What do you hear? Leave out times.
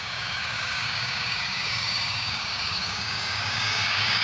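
Boeing 757-2G5 airliner's turbofan engines running on the runway, a loud rush with high whining tones that drift slowly in pitch.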